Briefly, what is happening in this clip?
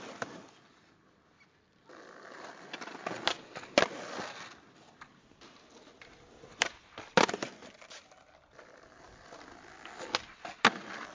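Skateboard wheels rolling on concrete, broken by sharp cracks of the board popping and landing as several tricks are tried on a concrete ledge.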